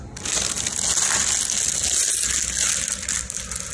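Clear plastic wrapping on a vintage firecracker brick crinkling as the brick is handled: a dense run of crackles starting about half a second in.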